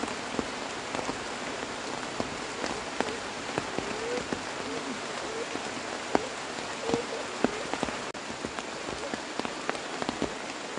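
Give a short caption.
Steady rain falling, an even hiss with many scattered louder drops ticking close by.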